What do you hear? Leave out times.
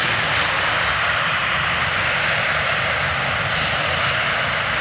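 Southwest Boeing 737 jet landing: a steady engine whine over the engine noise as it comes in on approach, growing louder.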